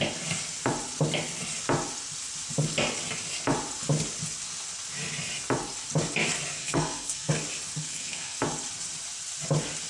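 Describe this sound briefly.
Kitchen knife chopping red bell pepper on a wooden cutting board.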